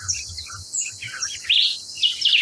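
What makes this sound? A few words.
songbirds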